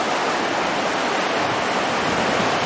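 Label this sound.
ocean waves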